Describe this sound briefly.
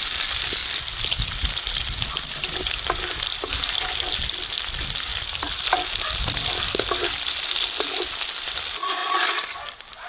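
Diced smoked bacon sizzling in its rendered fat in a black iron pan, stirred with a wooden spatula.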